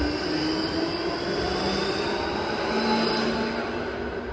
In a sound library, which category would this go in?
Soundscapes > Urban